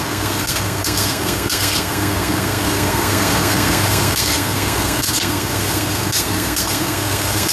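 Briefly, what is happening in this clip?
Sliced red bell pepper and onion sizzling steadily in hot oil in a wok, stir-fried with a metal spatula that scrapes and clinks against the pan.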